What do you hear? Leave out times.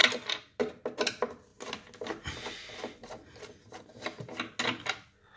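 Screwdriver turning out the cover screws of a plastic electrical enclosure: a run of irregular clicks and scrapes of metal on plastic.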